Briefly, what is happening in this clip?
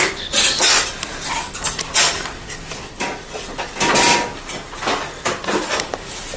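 Kitchen utensils and dishes being handled.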